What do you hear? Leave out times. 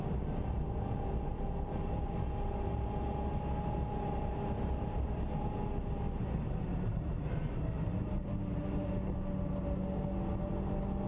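Stage 2 Suzuki Swift's four-cylinder engine pulling hard, heard from inside the cabin.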